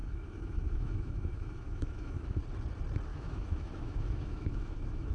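Wind buffeting the microphone in a steady low rumble over the wash of small waves, with a few short light knocks scattered through, about one every second or so.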